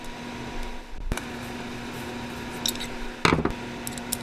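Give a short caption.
Small metal and plastic shifter parts being handled and fitted together by hand on a workbench.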